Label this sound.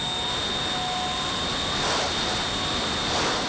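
ducted fan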